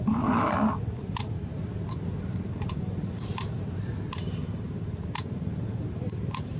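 About a dozen sharp, scattered clicks from a baby macaque biting and chewing lotus seeds, with a brief rustle about half a second in.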